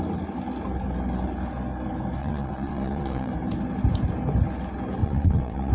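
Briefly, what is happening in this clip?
Two people eating khichdi by hand from plastic plates: chewing and fingers working the rice, with scattered sharp clicks and a few soft thumps, over a steady background hum.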